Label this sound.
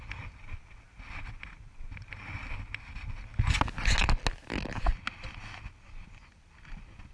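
footsteps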